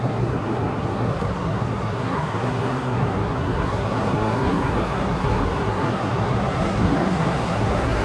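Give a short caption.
Airbus A320-214's CFM56-5B turbofan engines at taxi power, a steady rushing hum growing slightly louder.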